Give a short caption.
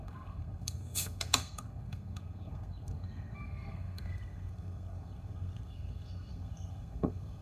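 Outdoor yard ambience.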